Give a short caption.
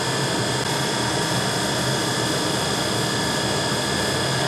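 CNC milling machine cutting a solid steel part under flood coolant: a loud, steady machining sound with several held whining tones over a spraying hiss.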